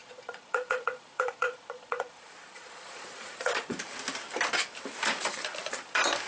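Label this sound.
chainsaw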